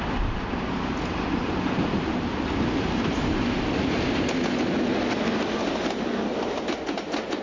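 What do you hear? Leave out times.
Class 37 diesel-electric locomotive with its English Electric V12 engine passing close by, hauling a train of coaches.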